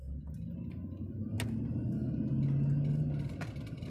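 2008 Chevy Silverado Z71 pickup engine, heard from inside the cab, rising in pitch and level as the truck pulls ahead, then easing off after about three and a half seconds. A couple of sharp clicks come through, one in the middle and one near the end.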